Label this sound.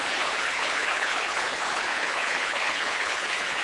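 audience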